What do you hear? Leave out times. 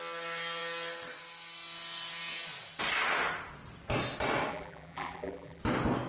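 Power tools cutting into a pine door stile.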